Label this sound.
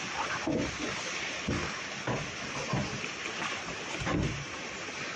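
knocks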